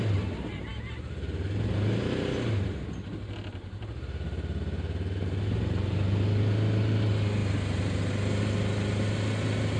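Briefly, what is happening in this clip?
Side-by-side utility vehicle's engine running in low range under load as it ploughs through deep snow, the revs rising and falling.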